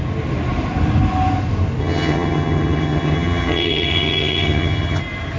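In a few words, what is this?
horn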